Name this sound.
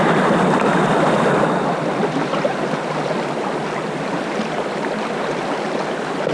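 river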